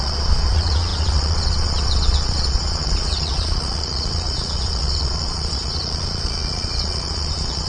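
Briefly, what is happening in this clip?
Evening chorus of crickets and other insects: a steady, continuous high-pitched trilling.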